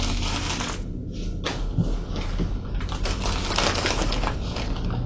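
Newspaper wrapping rustling and crinkling as a small die-cast car is unwrapped from it, with a few light clicks.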